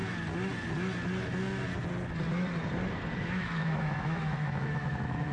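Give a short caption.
Ski-Doo snowmobile engine running as the sled is ridden. The engine note wavers up and down over and over as the throttle is worked.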